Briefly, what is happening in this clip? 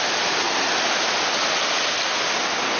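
Whitewater of a mountain stream cascading over boulders, a steady rushing noise.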